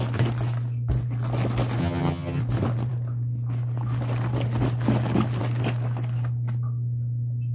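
Plastic jug of homemade pest-spray mixture (water, baking soda, vegetable oil and soap) being shaken hard: the thin plastic crinkling and the liquid sloshing, stopping about six and a half seconds in.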